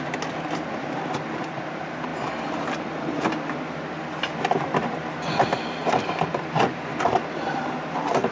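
Irregular clicks and knocks of hands and parts working behind a car dashboard, over a steady hiss, coming thicker and louder in the second half.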